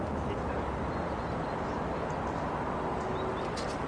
Онежская наб., Петрозаводск, Респ. Карелия, Россия - On the shore of lake Onega
On the shore of lake Onega. You can hear footsteps and the noise of cars passing on the road nearby. Faintly heard the chirping of birds.
Северо-Западный федеральный округ, Россия, 12 February 2020, 16:42